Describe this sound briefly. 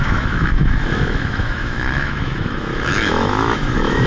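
On board an electric KTM Freeride-E dirt bike racing among petrol motocross bikes: wind and rumble from riding over rough ground.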